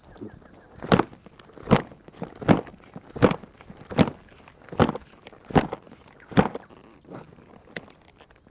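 A hand patting a saddled horse firmly: eight sharp, evenly spaced slaps a little under a second apart, starting about a second in.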